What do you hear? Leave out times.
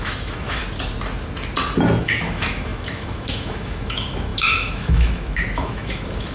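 A person eating pieces of fresh pineapple.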